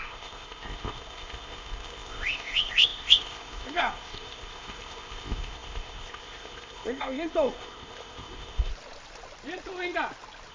Anatolia Manizales Nacimiento de Agua
El nacimiento de Agua de la finca Anatolia, de la Familia de Duna.